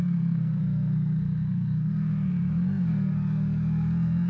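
2023 Yamaha XSR900's inline three-cylinder engine running through its SC Project exhaust, holding a steady pitch with a brief rise and fall about three seconds in.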